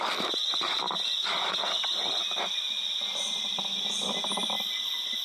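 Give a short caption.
A steady, high-pitched drone of forest insects runs throughout.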